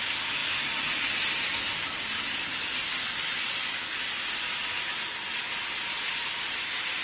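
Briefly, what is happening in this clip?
Hornby OO-gauge 0-4-0 tank engine model pulling a wagon and coach around an oval of track. Its small electric motor and wheels on the rails make a steady whirring hiss that gradually gets quieter as the controller is turned down from full speed.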